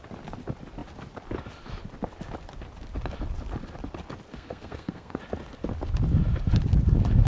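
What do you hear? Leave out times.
Hooves of a mule and a horse walking over a rocky granite trail, a steady clip-clop.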